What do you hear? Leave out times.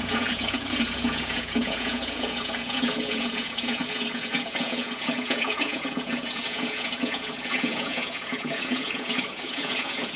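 Water-mixed machine coolant pouring from a five-gallon plastic bucket through a flexible funnel into a band saw's coolant reservoir.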